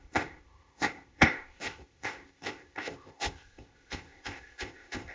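Kitchen knife slicing red cabbage on a cutting board: steady, even chopping strokes at about three a second.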